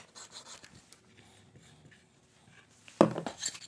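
Pencil scratching marks on a pine board, then a single sharp knock about three seconds in as the wooden parts are handled on the workbench, followed by a few lighter clatters.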